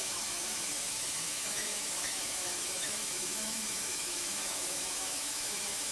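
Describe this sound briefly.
A steady hiss, with faint voices underneath.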